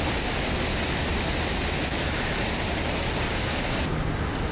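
Steady outdoor background hiss with no distinct events; about four seconds in its highest part drops away abruptly.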